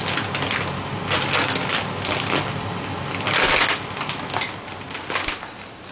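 Thin plastic bag crinkling and rustling in irregular bursts as it is pulled and crumpled by a baby's hands, loudest about three and a half seconds in.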